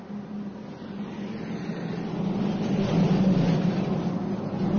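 Two trucks approach on the highway and pass close by without stopping, their engines droning with a rush of tyre and air noise that gets steadily louder over the first three seconds and stays loud.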